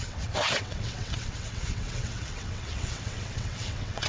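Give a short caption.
Trowel blade scraping along the edge of fresh cement render.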